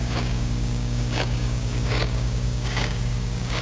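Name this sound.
breathing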